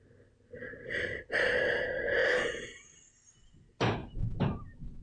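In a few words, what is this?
laughter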